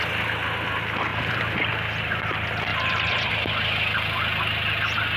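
Mahindra XUV500's diesel engine idling in a steady low hum, with scattered crunching clicks of footsteps on loose stones and a few short bird chirps.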